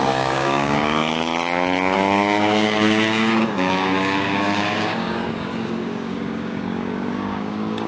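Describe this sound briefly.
Several pit bikes' small single-cylinder engines revving hard as they lap a track, the pitch climbing and dropping again and again with the throttle as the bikes overlap.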